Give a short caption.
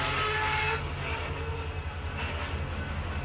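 A freight train of log-loaded flatcars rolling past.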